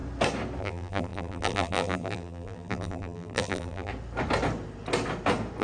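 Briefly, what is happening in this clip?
Komatsu PW150 wheeled excavator's diesel engine running steadily while its hydraulics work the boom and bucket.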